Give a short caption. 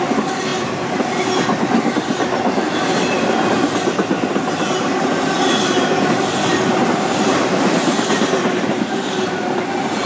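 Fast BNSF intermodal freight train of trailer-on-flatcar cars passing close by. It gives a loud, steady rumble with a rhythmic clickety-clack of wheels over rail joints, and a steady tone runs under the clatter.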